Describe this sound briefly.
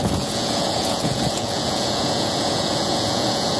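Vacmaster vacuum running with a steady whine, its bare hose tube sucking up dirt, grit and small debris from a carpet, which crackles and rattles as it is drawn into the tube.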